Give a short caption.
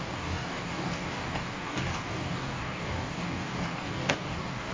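A pickup truck's engine idling with a steady low hum, with a few sharp clicks.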